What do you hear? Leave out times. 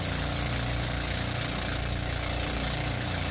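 Outrigger pumpboat engine running steadily while the boat is under way, its low throb pulsing evenly, over a constant rush of water and wind.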